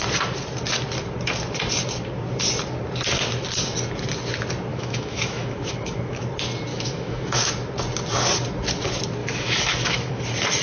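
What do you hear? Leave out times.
A sheet of paper being folded by hand into a paper airplane: irregular crisp rustles and scrapes as fingers press and run along the creases against the board, with a faint steady low hum beneath.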